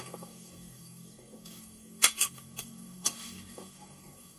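Metal spatula stirring noodles in a wok, scraping and knocking against the pan, with sharp clinks about a fifth of a second in, a quick pair just after two seconds, and one more about three seconds in.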